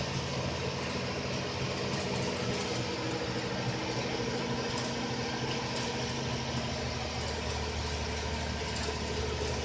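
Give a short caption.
APSRTC bus's diesel engine running steadily while under way, heard from inside the cabin along with road noise.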